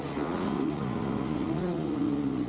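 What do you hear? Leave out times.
Several motocross bikes' engines revving together at a race start, their pitches rising and falling across one another.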